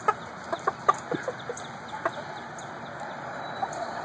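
Chickens clucking: short calls, scattered, most of them in the first couple of seconds.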